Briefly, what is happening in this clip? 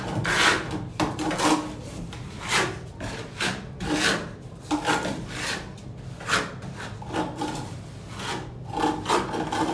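A steel putty knife scrapes a gritty cement brown coat over tile and off a steel mud pan in repeated short strokes.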